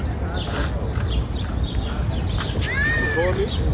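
Steady low rumble of outdoor street ambience, with a brief high-pitched call about three seconds in.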